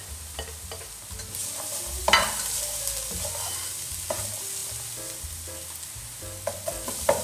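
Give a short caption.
Minced garlic sizzling in hot olive oil in a frying pan, with a steady hiss. A wooden spatula stirs it, scraping and knocking against the pan at irregular moments.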